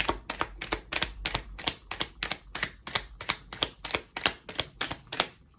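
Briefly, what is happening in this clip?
A deck of tarot cards being shuffled by hand.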